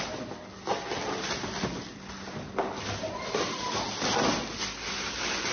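Shiny plastic gift wrapping crinkling and rustling in a few short bursts as it is pulled off a box.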